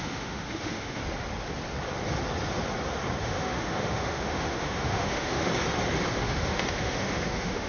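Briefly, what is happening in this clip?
Sea waves washing in among shoreline rocks: a steady rush of surf that swells and eases as each wave comes in and drains back.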